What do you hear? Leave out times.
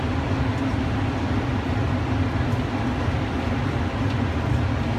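Running noise inside a cable-drawn Doppelmayr Cable Liner people-mover car moving along its guideway: a steady low rumble with a faint steady hum.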